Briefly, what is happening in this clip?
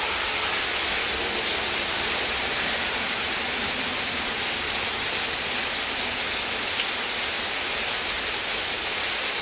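Heavy rain falling steadily.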